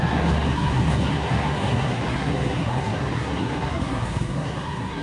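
A low, steady rumbling drone, traffic-like in character, slowly fading out.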